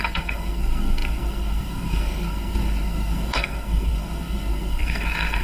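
Computer keyboard keystrokes: a quick run of key clicks at the start, then a few scattered single clicks, the sharpest about three and a half seconds in, over a faint low hum.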